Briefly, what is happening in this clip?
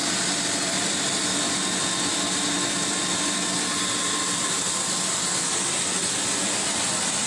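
Food extrusion production line machinery running steadily, making a constant, even hiss with several steady whining tones and no breaks.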